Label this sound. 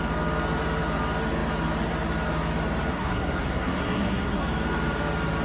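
tractor engine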